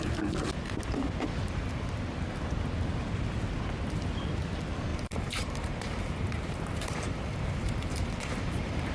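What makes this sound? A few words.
grinding stone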